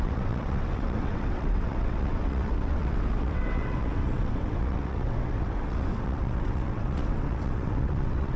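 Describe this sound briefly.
City street traffic at a busy intersection: a steady rumble of passing cars and trucks.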